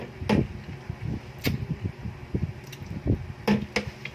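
Wet mouth sounds of a woman biting and sucking on a lemon wedge close to the microphone: a string of short smacks and slurps, the sharpest about half a second in and near the end.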